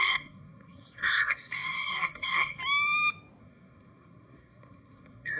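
Rose-ringed parakeet calling: a run of high, clear calls in the first three seconds with one harsh squawk among them, then a single short call near the end.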